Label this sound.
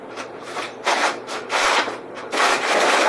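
paper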